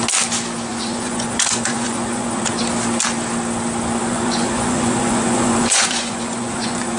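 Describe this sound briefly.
Crosman 760 Pumpmaster pump-up pellet rifle firing at soda bottles and cans.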